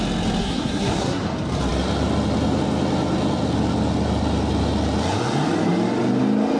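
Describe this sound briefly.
Turbocharged Datsun 280Z engine idling loudly.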